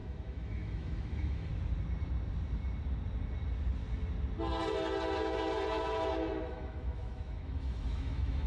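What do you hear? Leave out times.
Norfolk Southern manifest freight train sounding its horn in long blasts, three in all.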